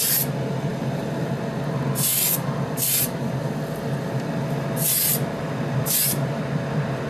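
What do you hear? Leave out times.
Degreaser spray hissing in short bursts onto a die-cast toy truck body, some twenty bursts at uneven intervals, over a steady low hum.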